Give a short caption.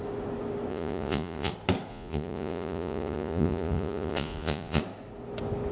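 Bench chisel being struck to chop the waste out from between dovetail tails in a board: a series of sharp, irregularly spaced knocks, some coming two or three in quick succession, over a steady low hum.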